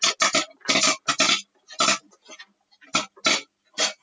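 Popcorn kernels popping in a small electric popcorn machine: irregular sharp pops, several close together at first, then sparser.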